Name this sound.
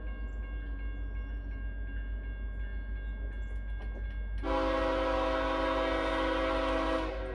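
train horn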